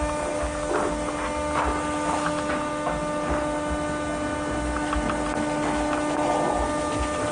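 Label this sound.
spray gun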